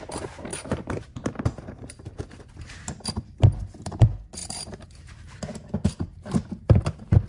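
Hand ratchet with a 10mm socket clicking as the frunk trim bolts are backed out, with several louder knocks from the tool against the plastic trim about halfway through and near the end.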